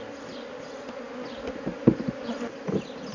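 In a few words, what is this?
honeybees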